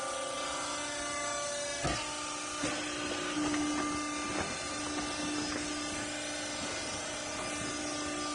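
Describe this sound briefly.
Hydraulic power unit of a 50 kg vertical clothing baler running with a steady hum while the press ram drives down.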